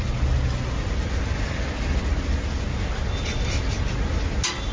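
Dosas sizzling on hot griddles, a steady hiss over a low rumble, with a few sharp clinks of a metal spatula on the griddle about three and a half seconds in and once more near the end.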